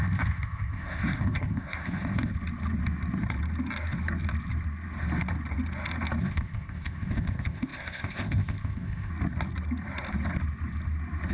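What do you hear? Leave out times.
Water rushing along the hull of a racing double scull under way, with wind rumbling on the boat-mounted camera's microphone.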